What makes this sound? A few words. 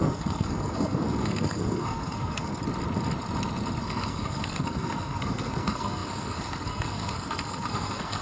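wind noise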